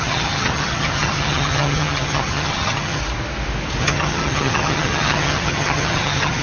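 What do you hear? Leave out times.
Epson L1300 inkjet printer printing, its motors running in a steady hum with scattered clicks.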